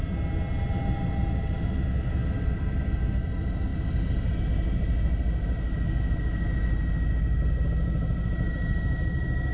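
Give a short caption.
Helicopter in flight heard from inside the cabin: loud, steady low rotor noise with a steady high whine over it.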